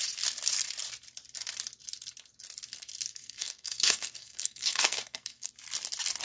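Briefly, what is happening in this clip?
Foil wrapper of a Pokémon TCG Lost Origin booster pack crinkling and tearing as it is opened by hand.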